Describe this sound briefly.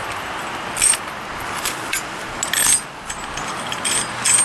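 Scattered sharp metal clinks from a screw-type coil spring compressor being fitted onto a strut's coil spring: its steel hooks and threaded rod knocking against the spring coils and against each other, about half a dozen clinks at uneven intervals.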